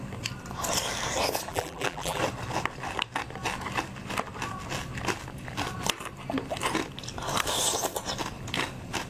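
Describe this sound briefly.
Close-miked biting and chewing of crunchy bead-coated candy balls, a dense run of small crunches and crackles with a few louder bites.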